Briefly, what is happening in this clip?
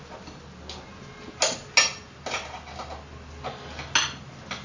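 Screwdriver driving screws into the soft board base of a steel tripod arm rest: irregular sharp metallic clicks and clinks.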